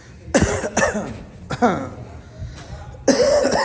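A person coughing: four harsh coughs, the last one, near the end, the longest and loudest.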